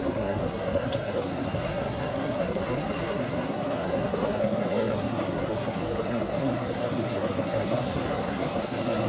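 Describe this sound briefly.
Steady engine drone of the Köln-Düsseldorfer motor ship Stolzenfels heard from on board, with a constant mid-pitched hum under a noisy rush.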